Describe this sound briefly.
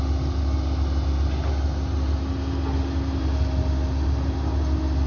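Heavy diesel engines of a Komatsu hydraulic excavator and a dump truck running steadily: a loud, even, low rumble with a steady hum, no breaks or knocks.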